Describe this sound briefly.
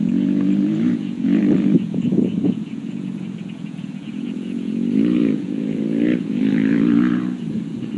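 A vehicle engine revving in several surges.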